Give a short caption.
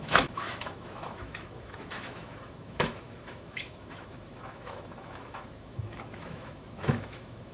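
Kitchen handling noises.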